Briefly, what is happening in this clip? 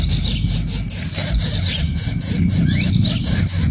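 Coucal chicks begging at the nest as the adult feeds them: fast, raspy, high-pitched pulses that swell and fade, over a low rumble.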